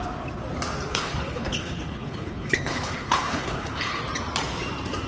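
Badminton rally: sharp racket-on-shuttlecock hits in an echoing hall, the sharpest about two and a half seconds in and just before the end, with lighter knocks between them.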